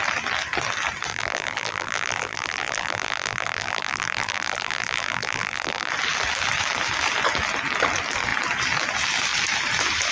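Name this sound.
footsteps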